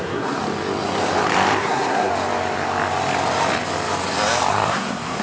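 Racing ATV engines on a dirt motocross track, revving up and falling back as the riders work the throttle.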